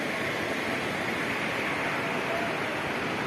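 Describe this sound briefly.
Steady rush of falling and flowing water, an even roar with a higher hiss that swells and fades a few times.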